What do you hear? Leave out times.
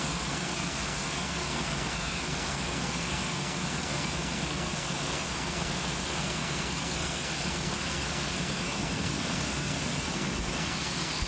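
Boeing 787-8 Dreamliner's twin turbofan engines running at idle thrust as the airliner taxis slowly to its stop: a steady low hum under an even rushing noise.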